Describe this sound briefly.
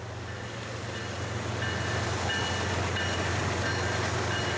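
Norfolk Southern freight diesel locomotive sounding its multi-chime air horn in the long, long, short, long grade-crossing signal as it passes close by, over the low rumble of its diesel engine and a thin high wheel squeal.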